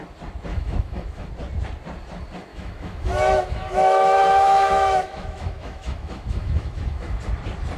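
Steam locomotive CT273 sounding its whistle, a short blast then a longer one just over a second long, over the rumble and rhythmic clatter of the moving train.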